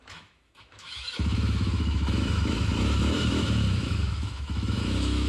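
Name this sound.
motorcycle engine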